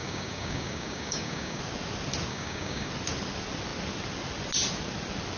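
Small magnetic balls snapping together: four separate sharp clicks about a second apart, the last one the loudest.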